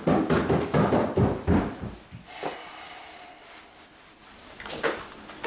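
Footsteps and door knocks in a small room: a quick run of thuds for about two seconds, then quieter, with one short sound near the end.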